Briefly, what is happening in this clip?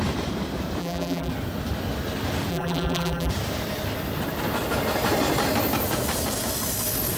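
Double-stack intermodal freight train's well cars rolling past close by, steel wheels clattering over the rails with a steady rumble.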